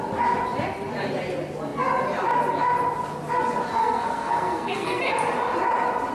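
Excited dog yipping and whining in a high pitch, over and over, as it sets off on an agility run.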